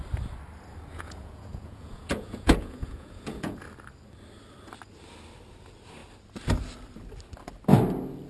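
The steel door of a 1983 Zastava 750 LE being worked: several sharp latch clicks and knocks as it is opened, then a loud, ringing clunk near the end as someone climbs in and pulls it shut.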